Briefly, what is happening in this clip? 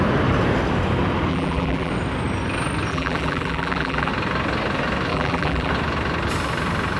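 Traffic noise.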